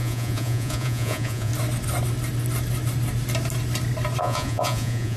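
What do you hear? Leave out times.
Hand rubbing butter around the inside of a metal loaf pan: faint scraping and handling noise over a steady low hum.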